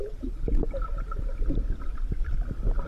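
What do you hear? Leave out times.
Muffled underwater water noise heard through a waterproof camera housing.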